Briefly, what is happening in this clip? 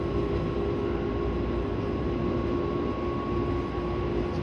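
Keio 9000 series electric train running, heard from inside the car: the whine of its Hitachi IGBT VVVF inverter drive holds steady over the rumble of wheels on track.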